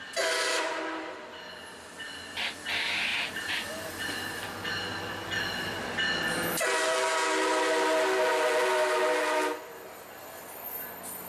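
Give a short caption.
MARC commuter train's locomotive horn sounding several times.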